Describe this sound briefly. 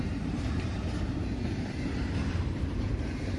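Double-stack intermodal freight train passing steadily, its loaded container well cars rolling by on the rails.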